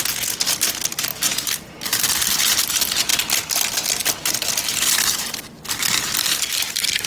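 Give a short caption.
Fast, dense tapping on Christmas decorations close to the microphone, a rapid run of sharp clicks and taps with a few brief pauses.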